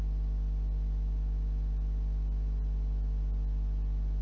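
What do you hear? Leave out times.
Steady low electrical mains hum with a stack of overtones, picked up by the recording microphone.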